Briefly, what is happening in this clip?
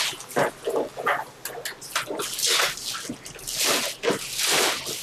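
Trading card packs and cards being handled.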